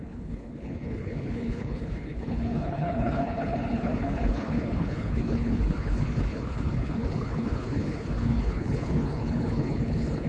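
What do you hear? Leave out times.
Seoul Metro Line 4 electric train, set 452, passing through the station without stopping.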